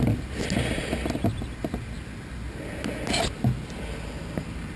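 Scattered faint clicks, taps and rustles of hands handling a camera and its housing, with a louder cluster of clicks about three and a half seconds in.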